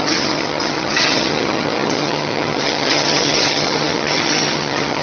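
Steady industrial machinery noise, with a few sharp metallic clicks about a half and one and a half seconds in.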